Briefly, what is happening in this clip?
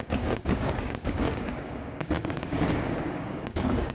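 Daytime fireworks display.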